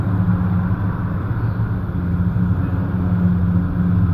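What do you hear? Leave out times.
Steady low rumble of excavator engines and street traffic, muffled through window glass.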